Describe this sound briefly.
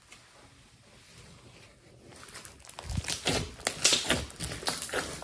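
Thick slime squished and pressed by hand on a tabletop, making a dense run of wet clicks and crackly pops. It comes in three spells of kneading with short quieter pauses between them.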